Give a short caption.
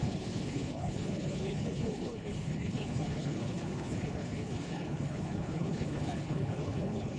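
Steady rumble of a jet airliner's engines as it taxis, mixed with wind on the microphone and indistinct voices.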